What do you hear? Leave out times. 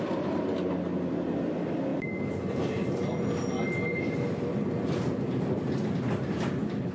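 Vintage Kirnitzschtal tramway tram running on its rails: a loud, steady rumble of wheels and motor.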